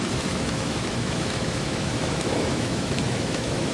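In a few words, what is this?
ambience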